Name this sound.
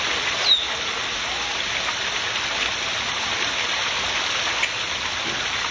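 waterfall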